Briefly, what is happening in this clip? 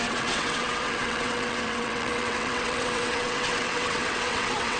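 Engine and hydraulics of a rail-mounted railroad tie-replacement machine running steadily, with a steady hum and a higher whine.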